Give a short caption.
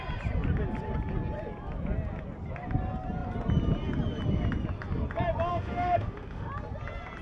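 Voices of players and spectators calling out at a softball game, indistinct and with some long held calls, over an uneven low rumble of wind on the microphone.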